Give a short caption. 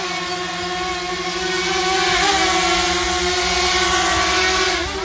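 DJI Mini 2 quadcopter's propellers whining as it hovers, a steady multi-toned hum whose pitch wavers briefly each time the drone corrects its position.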